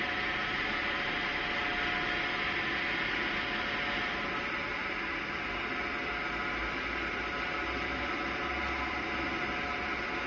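Steady hum and hiss of running factory machinery, with a thin steady tone through it.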